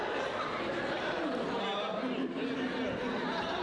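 Speech: a man talking into a microphone over the chatter of a hall audience.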